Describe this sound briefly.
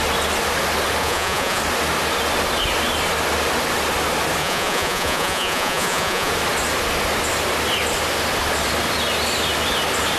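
Shallow river running over a gravel riffle: a steady rush of flowing water, with faint high bird chirps recurring through it.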